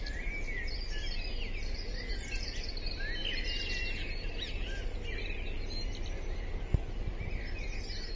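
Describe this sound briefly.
Many birds singing at once in a dawn chorus, short overlapping whistles, trills and chirps, over a faint low steady rumble.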